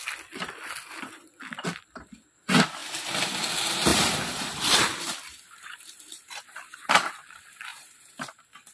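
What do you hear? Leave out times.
Long-pole harvesting sickle working into a dura oil palm's crown: repeated irregular scraping, crunching and tearing as the blade is jerked through frond stalks, with rustling of the fronds.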